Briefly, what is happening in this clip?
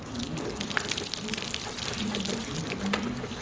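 Water from a garden hose splashing onto motorcycle bodywork while a hand brush scrubs it: a steady hiss with many small splashes.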